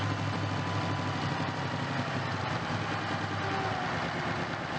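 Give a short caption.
1979 Ford FW30 tractor's Cummins 903 V8 turbo diesel idling steadily.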